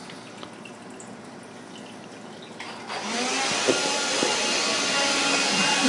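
A Dustbuster handheld vacuum switches on about three seconds in and runs steadily, its motor giving a whine with several steady tones over the rush of air.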